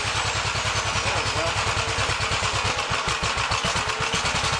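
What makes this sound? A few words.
tractor engine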